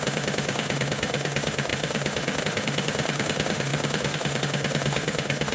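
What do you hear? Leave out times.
Model Lanz Bulldog flame-eater (flame-licker) engine running steadily with a fast, even beat, belt-driving a model oil field pump.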